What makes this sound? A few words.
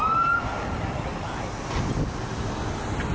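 fire engine siren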